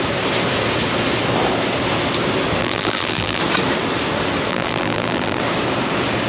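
Steady rushing wash of river water and wind, with one sharp click about three and a half seconds in.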